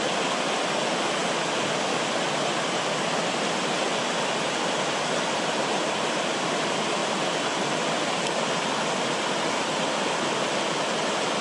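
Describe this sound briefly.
Rocky stream rushing over boulders and small cascades: a steady, even rush of water.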